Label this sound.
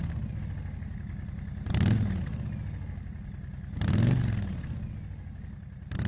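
motorcycle exhaust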